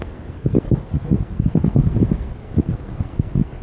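Irregular, muffled low thumps and rubbing from a handheld phone being moved about, picked up as handling noise on its microphone.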